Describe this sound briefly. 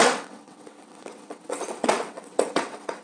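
Small clicks and knocks of plastic bulb holders, wire and a screwdriver being handled on a tabletop.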